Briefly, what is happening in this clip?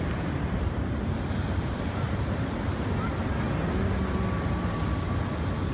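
Swollen, flood-high river water rushing steadily through whitewater rapids.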